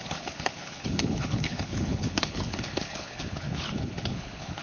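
Horse's hooves thudding irregularly on soft turf as a ridden horse lands from a hedge jump and canters away, with sharp clicks among the hoofbeats.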